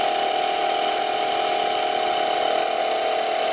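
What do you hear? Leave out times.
Suaoki 12V portable tire inflator's compressor running with a steady, even hum as it pumps air into a car tire.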